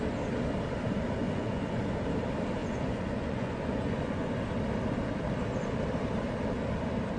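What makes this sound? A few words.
spillway water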